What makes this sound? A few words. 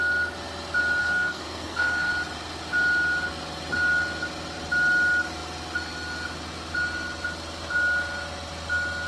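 excavator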